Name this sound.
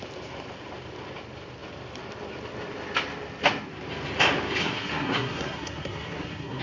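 truck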